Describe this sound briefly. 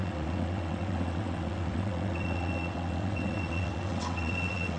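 Kubota SVL compact track loader's diesel engine running steadily under work. Its backup alarm beeps in two short runs.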